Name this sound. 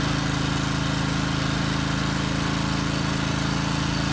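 lawn tractor engine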